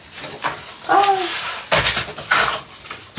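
A few soft knocks and rustles of craft supplies being handled and moved, with a short vocal sound falling in pitch a little over half a second in.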